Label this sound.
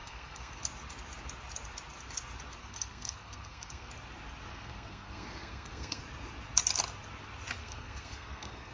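screw and nut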